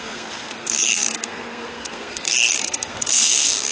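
Fishing reel being cranked in short spurts with pauses between, its gears whirring as a lure is retrieved.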